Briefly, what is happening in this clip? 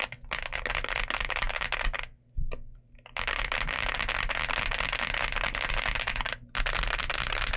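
Continuous typing on a Leobog Hi98 aluminum 1800-layout mechanical keyboard with Leobog Barbie linear switches and PBT Cherry-profile keycaps: a dense, rapid run of key strokes, close-miked, broken by a few short pauses.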